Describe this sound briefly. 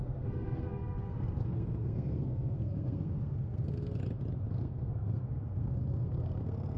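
City street traffic: a steady low rumble of passing cars and trucks.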